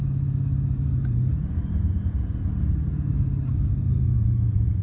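Supercharged V8 of a 730-horsepower drag car running under way, heard from inside the car. The engine note changes pitch a little under two seconds in, then slowly grows louder, and the sound cuts off abruptly near the end.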